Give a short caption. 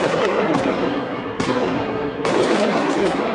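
An aerial fireworks display going off in dense, rapid volleys of bangs and crackles, like machine-gun fire.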